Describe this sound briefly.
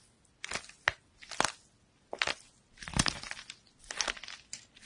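A craft knife's blade scoring and cutting through aluminium foil stretched over a perforated shaker lid makes quick ticking, crinkling taps. After a short gap with a few sharp clicks, a foam squishy's hard outer coating cracks and crunches in a run of short bursts as it is squeezed and torn apart.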